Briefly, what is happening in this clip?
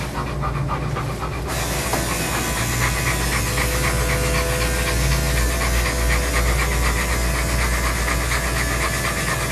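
Electric dog clippers with a #10 blade running steadily while a dog pants.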